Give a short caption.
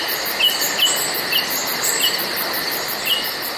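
Crickets chirping steadily in a night ambience.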